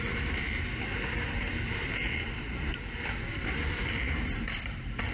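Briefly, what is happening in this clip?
A large pack of motorcycles riding together through city streets, engines running and rising and falling, with the rider's own Honda CB600F Hornet's inline-four among them.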